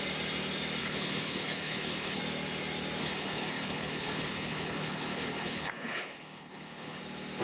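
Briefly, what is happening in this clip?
Compressed air hissing steadily through an air chuck into a new Evinco kart tire to seat its bead.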